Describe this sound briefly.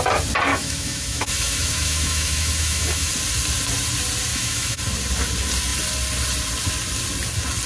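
Chopped onion sizzling steadily as it fries in hot olive oil in a saucepan.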